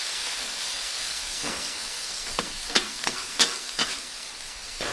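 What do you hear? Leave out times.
Fried rice sizzling on a hot steel flat-top griddle.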